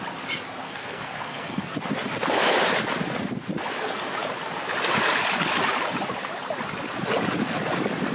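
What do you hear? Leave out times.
Sea waves washing onto a rocky shore, with wind on the microphone.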